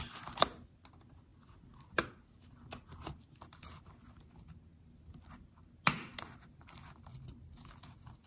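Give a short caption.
Plastic pry pick clicking and scraping against a Surface Book 1 laptop spacebar as its clips and metal stabilizer bars are worked loose, in several bursts of sharp clicks separated by quiet pauses.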